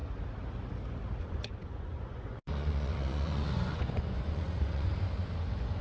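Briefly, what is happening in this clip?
Steady low rumble of wind on the microphone and road noise from a moving bicycle.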